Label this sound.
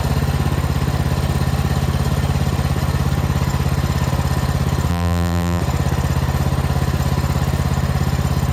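sawmill engine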